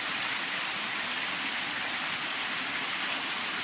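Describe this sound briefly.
Water of a small rocky creek rushing steadily over a cascade of rocks.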